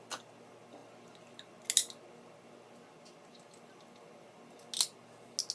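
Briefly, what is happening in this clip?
Snow crab shells cracked and snapped apart by hand.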